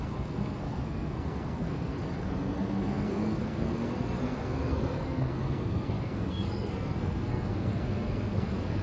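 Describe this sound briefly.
Steady road traffic from a busy intersection below: a continuous low rumble of engines and tyres.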